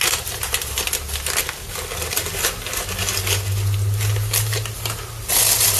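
Small clear plastic packet crinkling and crackling between the fingers as it is worked open, with a louder burst of crinkling about five and a half seconds in.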